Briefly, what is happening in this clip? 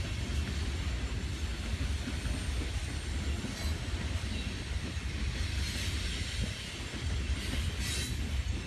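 Covered hopper cars of a BNSF grain train rolling past in a steady rumble, their wheels clicking over the rail joints.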